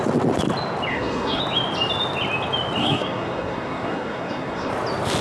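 Small birds singing in short high whistled notes and quick downward slides over a steady rush of river water. About half a second in there is a brief cluster of knocks and scrapes from someone climbing in the tree.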